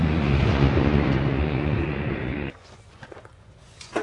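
Rolling boom of an M777 towed 155 mm howitzer's shot, rumbling on for a few seconds and cutting off abruptly about two and a half seconds in. Near the end, a sharp metallic clang that rings briefly.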